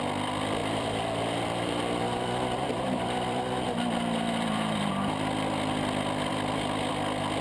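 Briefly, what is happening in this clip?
Single-cylinder Briggs & Stratton Animal engine of a caged dirt-track kart at racing speed, heard from the cockpit. Its pitch drops and climbs again several times as it backs off and accelerates around the oval.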